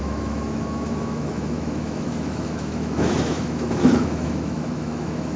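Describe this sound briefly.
Cabin of a BredaMenarinibus Monocar 231 natural-gas city bus under way: a steady engine drone with road and body noise, the engine note shifting a couple of times.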